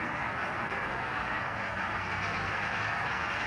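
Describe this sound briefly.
A large flock of birds calling all at once: a dense, continuous din in which no single call stands out.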